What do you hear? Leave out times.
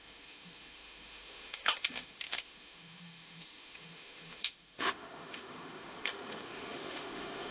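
Gas blowtorch.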